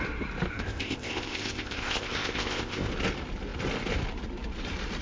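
Rain pattering steadily on the roof of a car, heard from inside the cabin as a dense crackle of fine ticks, with one sharper click near the end.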